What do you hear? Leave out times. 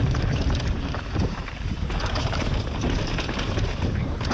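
Wind on the microphone and mountain bike tyres running over a rough, rocky trail, with scattered knocks and rattles from the bike over bumps.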